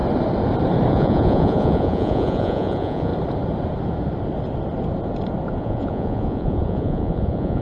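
Steady rushing of wind and sea surf on the microphone, heavy in the low end, swelling slightly in the first two seconds and easing a little after.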